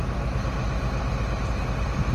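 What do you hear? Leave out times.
Heavy diesel engine running steadily under a broad rushing noise, as a grain truck is unloaded into an auger hopper at grain bins.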